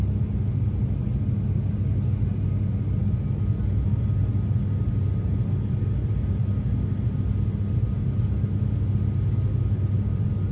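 Cabin drone of an ATR 42's turboprop engines and propellers in flight on approach: a steady, loud low hum with a second, higher hum above it, unchanging throughout.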